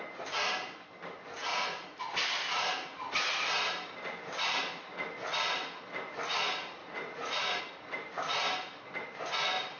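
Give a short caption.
10 HP Schleicher Schumm slide-valve gas engine running at speed.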